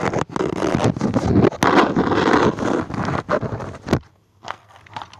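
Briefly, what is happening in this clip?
Handling noise right on the recording phone's microphone.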